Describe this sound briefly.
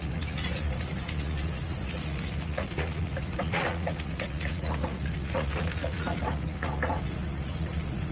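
Small restaurant kitchen sounds: a steady low hum, food sizzling, and scattered clinks and knocks of utensils and dishes. Faint voices come in now and then.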